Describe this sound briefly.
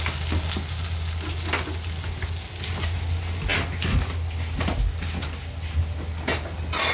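Vegetables frying in oil in a pan, sizzling steadily while being stirred.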